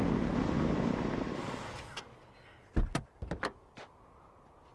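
Cadillac sedan's engine running as the car pulls up, shut off about two seconds in. It is followed by a quick run of sharp clicks and knocks between three and four seconds in as the car doors are unlatched and opened.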